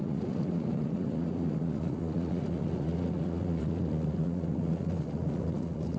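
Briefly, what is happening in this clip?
ATR turboprop airliner's engines and propellers at takeoff power during the takeoff roll, heard from inside the cabin.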